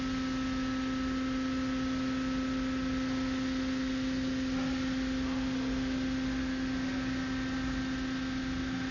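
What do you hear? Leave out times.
Steady hum of an idling, powered-up CNC lathe with its spindle stopped.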